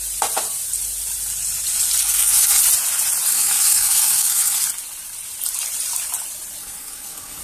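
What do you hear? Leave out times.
Onions, cashews and dals sizzling in oil in a non-stick kadai.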